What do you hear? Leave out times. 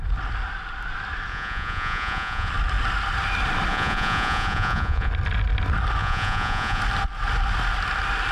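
Wind rushing over a head-mounted camera's microphone during a descent under an open parachute canopy.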